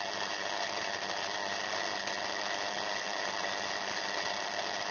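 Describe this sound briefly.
Homemade magnetic argon ion drive running: the high-voltage arc discharge between its concentric copper tubes, spun by the ring of magnets, gives a steady electrical buzz. The buzz has a high whine in it and stays even throughout.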